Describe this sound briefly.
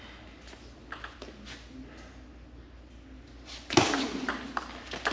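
Table tennis ball clicking: a few light taps early on.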